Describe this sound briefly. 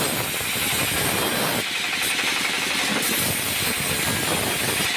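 Bandsaw running steadily, its blade ripping through acacia planks fed by hand.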